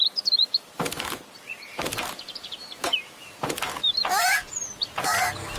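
Songbird chirping: a quick high twitter near the start, then sliding whistled calls about four and five seconds in, with a few short whooshes in between.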